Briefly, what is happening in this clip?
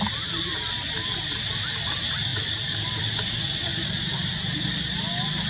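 Steady high drone of insects in the trees.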